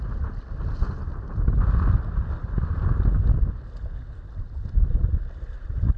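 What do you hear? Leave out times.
Wind buffeting the microphone in uneven gusts, with choppy water splashing against the bow of a kayak.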